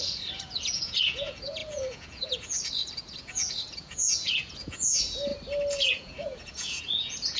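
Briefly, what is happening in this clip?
Birdsong.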